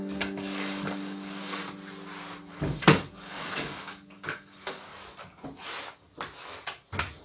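Flat microfibre mop being pushed over a laminate floor: a sharp knock about three seconds in, then a string of lighter clicks and scuffs as the swivel head knocks and rubs on the boards.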